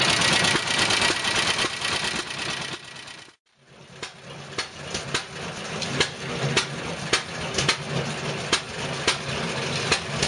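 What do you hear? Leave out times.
Single-cylinder side-valve air-cooled petrol engine of a Dennis motor mower running.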